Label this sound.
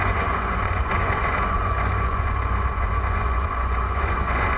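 motorcycle engine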